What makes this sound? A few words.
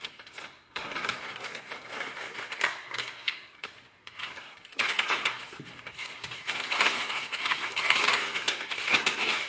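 window film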